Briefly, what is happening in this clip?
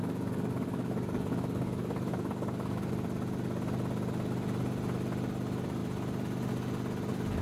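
Steady engine drone, a low hum with several even tones that hold one pitch without revving.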